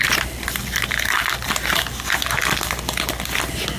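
Foil trading-card pack wrapper crinkling and tearing as it is handled and opened, a faint run of small irregular crackles.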